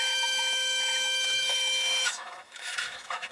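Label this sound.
pressure washer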